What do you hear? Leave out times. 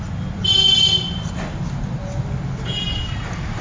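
Short high-pitched toots over a steady low hum.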